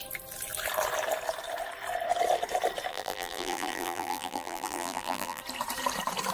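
Water poured into a clear glass, splashing steadily, the pitch of the filling rising gradually as the glass fills.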